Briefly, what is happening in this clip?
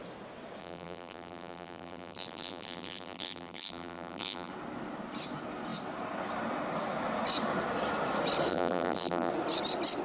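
Battery-electric 5-inch-gauge model Sydney tramcar running past on its track.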